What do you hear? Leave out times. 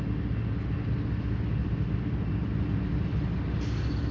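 Freight-locomotive multi-chime air horn sounding one short blast.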